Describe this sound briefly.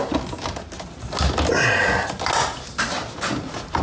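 Scattered light clicks and taps of handling at a window.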